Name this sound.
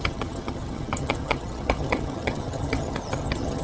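woodpecker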